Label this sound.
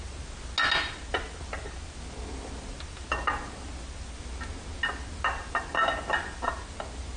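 rocker box cover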